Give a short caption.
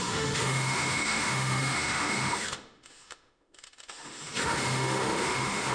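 Cordless drill boring through a carbon-fibre panel.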